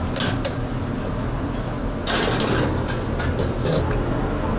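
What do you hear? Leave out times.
Scattered sharp knocks and clatter over a steady low hum.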